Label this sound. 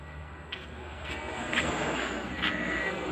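vehicle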